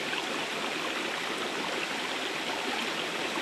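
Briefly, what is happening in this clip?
Shallow, rocky stream running steadily over and between stones: an even rush of water that never lets up.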